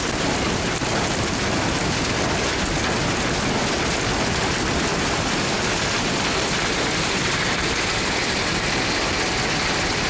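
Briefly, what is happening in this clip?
Steady, loud rush of water and crushed iron ore washing through a wet vibrating screen and its chutes, with the machinery running underneath.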